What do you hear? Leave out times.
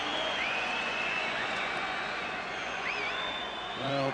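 Māori All Blacks rugby team performing a haka.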